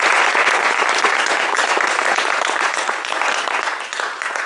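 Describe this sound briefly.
Audience applauding.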